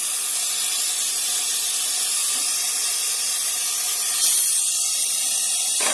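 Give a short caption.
Compressed air hissing steadily as it exhausts from an air-driven MK5 rock drill boring a 110 mm hole.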